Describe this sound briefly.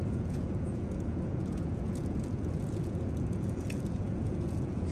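Steady cabin noise of an Airbus A380 in flight: an even, deep rumble of engine and airflow.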